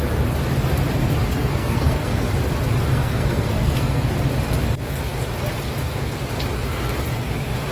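Steady rain falling and splashing on a wet, puddled stone-paved plaza, as an even hiss with occasional nearby drop ticks over a steady low rumble. The level drops a little about four and a half seconds in.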